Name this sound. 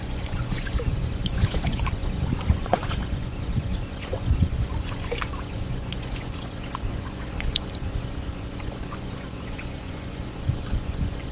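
kayak water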